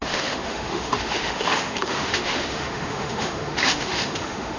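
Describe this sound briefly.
Rustling and crackling of leafy branches and dry leaf litter being handled, with scattered small snaps and clicks at irregular moments.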